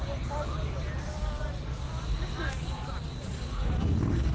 over 3 minutes of loud motorcycles streaming by revving their engines plus sirens and horns during an insane motorcade of bikes and choppers that temporarily took over streets of the Westside Highway. Sirens are not police but are from bikes in the motorcade. Includes people talking and crowd noise in the background, some distant helicopter and followed up by some very relaxing chimes in the park that's adjacent the Highway. Recorded September 2022.
This recording was done with binaural mics, and will sound best on headphones.
File was edited for fade in/out, hi pass filter